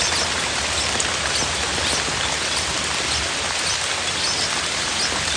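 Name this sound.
rain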